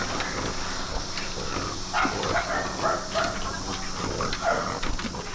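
Excited French bulldogs making short yelps and whines, with claws tapping and scratching on a glass door.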